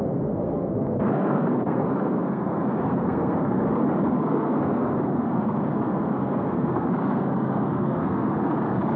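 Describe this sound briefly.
Saturn V rocket lifting off, its five F-1 first-stage engines making a continuous rumbling roar of exhaust noise.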